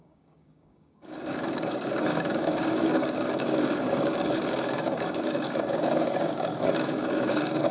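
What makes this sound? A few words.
drill press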